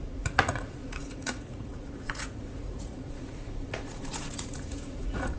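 Kitchen knife slicing a red bell pepper on a plastic cutting board: faint, irregular knocks of the blade through the flesh onto the board.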